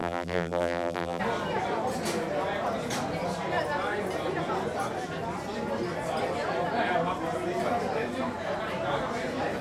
Köln, Zülpicher Str. - Oma Kleinmann
famous again for their schnitzels. retaurant ambient, before dinner.